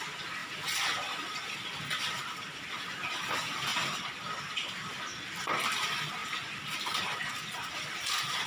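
Scissors snipping betel leaves off a climbing vine: about half a dozen short, sharp metallic snips spaced a second or two apart, the loudest about five and a half seconds in, with the leaves rustling as they are handled.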